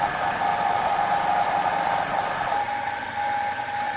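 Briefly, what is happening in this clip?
Wood lathe running with a steady high whine as the wooden blank spins. At times a burn wire rubs against the spinning wood in its grooves.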